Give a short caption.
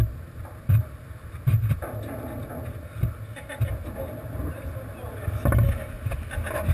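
Wind rumbling on an action camera's microphone, mixed with knocks and scrapes as the camera moves against the steel frame of a bridge.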